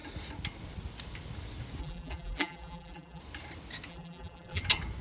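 Scattered light metallic clicks and taps as a bolt is worked by hand through a bracket hole on a stand-on aerator's tine chain assembly, with a brighter cluster of clicks near the end. A low steady rumble underneath.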